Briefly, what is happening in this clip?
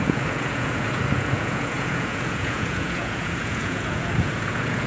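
Steady outdoor background noise with the low hum of vehicle engines and indistinct voices.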